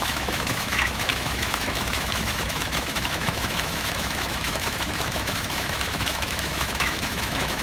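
Steady, even outdoor background hiss, with a few faint short sounds about a second in and near the end; no frog calls stand out.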